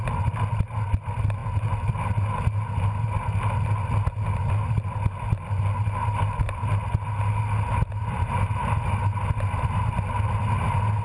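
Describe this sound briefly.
Steady, loud rush of wind over the camera microphone and tyre noise on pavement from a road bicycle riding at over 20 mph.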